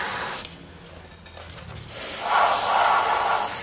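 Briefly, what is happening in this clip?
Airbrush spraying paint.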